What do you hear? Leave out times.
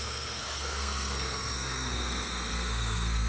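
Gale Force S mini jet fan, a handheld cordless blower with a motor rated at about 120,000 rpm, running in vacuum mode with its suction nozzle held against a cardboard box.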